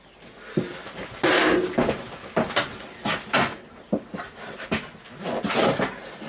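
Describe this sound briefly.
A wooden cabinet section being worked loose and lifted out: irregular knocks, bumps and scrapes of wood.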